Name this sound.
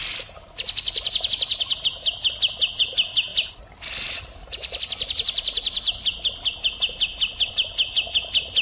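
bulbul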